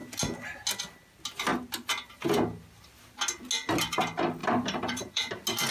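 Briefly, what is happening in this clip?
Irregular bursts of metallic clicking and clanking, with short pauses between them, as the Store 404 tractor's sheet-metal panel and bolts are worked back into place with hand tools.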